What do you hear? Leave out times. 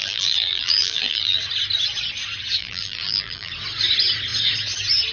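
A crowd of caged budgerigars chattering, a dense, continuous mass of overlapping high chirps and tweets.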